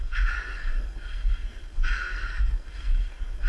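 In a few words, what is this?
breathing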